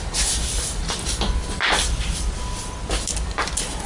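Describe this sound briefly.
Scattered small clicks and taps of plastic and metal parts of a Sony DSC-QX10 lens camera being handled and pried apart in the fingers.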